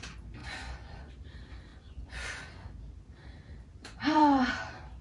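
A woman breathing hard under exertion during a strength set: short breathy exhales, then a louder sighing exhale with her voice in it a little past four seconds.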